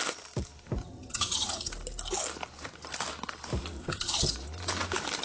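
Doritos tortilla chips crunching as they are bitten and chewed, in irregular bursts.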